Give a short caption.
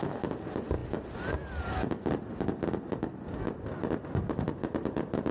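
Fireworks going off in a rapid, continuous run of bangs and crackles.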